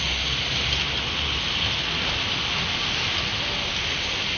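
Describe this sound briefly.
Seasoned beef sizzling on a fire-heated stone slab: a steady hiss.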